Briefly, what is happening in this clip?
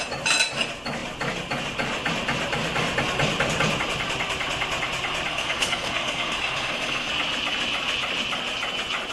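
Small vintage Dutch stationary diesel engine starting.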